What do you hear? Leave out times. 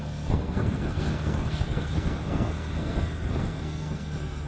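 Motorcycle engine running at a steady cruising speed, with wind rushing over the camera microphone.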